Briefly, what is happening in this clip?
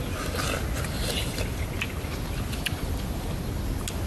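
Birds chirping and calling in short bursts over quiet rural background noise, with scattered sharp clicks now and then.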